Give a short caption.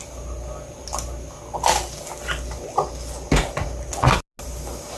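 Close-up mouth sounds of a person eating a P'Zone, a folded, baked pizza pocket: chewing, lip smacks and bites into the crust, with a few sharp wet clicks.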